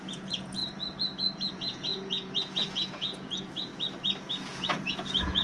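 Newly hatched chicks peeping inside an egg incubator: a rapid, even run of short high peeps, about five a second, over a low steady hum.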